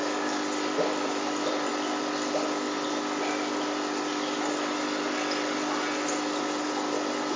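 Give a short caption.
Aquarium filtration running: a steady pump hum over continuous trickling, bubbling water, with a few faint ticks.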